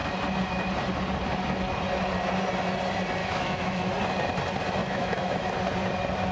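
Empty coal cars of a Canadian Pacific coal train rolling past, a continuous steady rumble and rattle of wheels on rails with a steady hum running through it.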